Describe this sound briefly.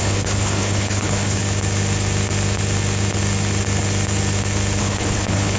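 Recording noise from a blank soundtrack: steady hiss and a low mains hum.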